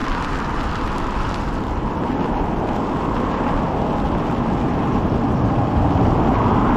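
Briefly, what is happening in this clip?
Steady wet-road noise heard from a moving e-bike in the rain: tyres hissing over wet pavement and car traffic passing on the wet road.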